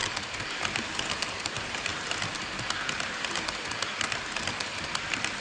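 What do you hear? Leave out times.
HO scale model train running on KATO Unitrack.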